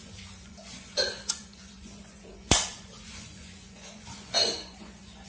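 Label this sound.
vacuum flask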